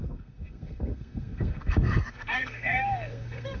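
Wind buffeting the phone's microphone with a low rumble, then a voice speaking from about halfway through.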